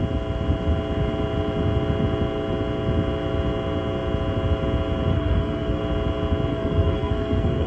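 Low rumble of the Saturn V's five F-1 engines under a steady held chord of many tones that does not change.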